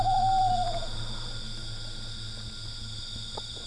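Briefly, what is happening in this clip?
An owl hooting.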